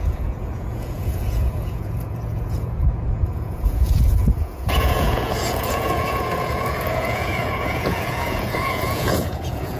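Traxxas TRX-4 RC crawler's electric motor and gearbox whining steadily as the truck crawls, starting about four and a half seconds in and stopping shortly before the end. Before that, a low rumble with a few thumps.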